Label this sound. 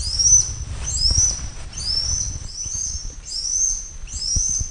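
bird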